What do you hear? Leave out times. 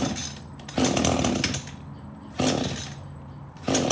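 Shindaiwa T235 21cc two-stroke string trimmer being pull-started cold: several short sputters on the cord pulls.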